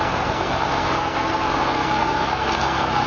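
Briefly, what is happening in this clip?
Single-cylinder 450 ATV engine running steadily at cruising speed, heard from the handlebars, with a hiss of wind and tyre noise.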